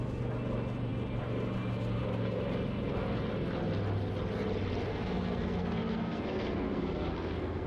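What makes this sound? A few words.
propeller airplane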